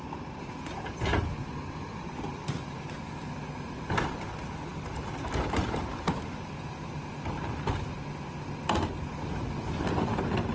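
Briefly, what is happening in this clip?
Split-body rear-loader garbage truck idling while its hydraulic cart tippers lift and dump wheeled plastic bins.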